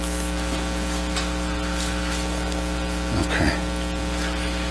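Steady electrical mains hum with several even overtones, with a brief faint voice sound about three and a half seconds in.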